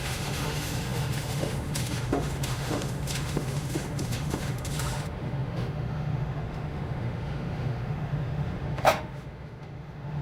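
Clear coat trickling from a hose into a spray gun's paint cup, filling it with a running, dripping liquid sound over a steady low hum. A single sharp click sounds near the end as the cup is handled and closed.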